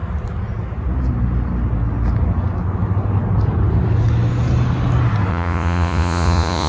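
A small SUV approaching along the road and driving past over the crossing, its tyre and engine noise building steadily and loudest near the end.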